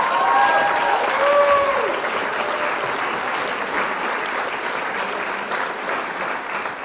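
Crowd applauding, with a few rising and falling cheers in the first couple of seconds; the clapping fades out near the end.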